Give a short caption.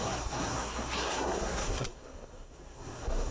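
Close rubbing and rustling of a cloth against car carpet as it is scrubbed.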